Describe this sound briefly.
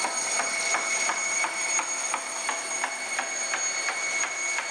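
Forrest horizontal bandsaw cutting through a bathtub insert's front skirt and foam feet.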